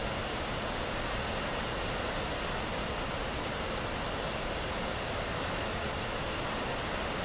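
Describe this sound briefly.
Hair dryer blowing steadily, blended with pink noise into a constant, even hiss that does not change.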